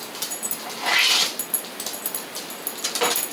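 Loose beads clicking and rattling faintly on a paper plate as fingers pick through them, with a short soft breathy swell about a second in.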